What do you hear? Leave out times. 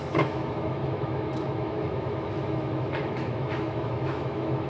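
A steady droning hum with several fixed tones.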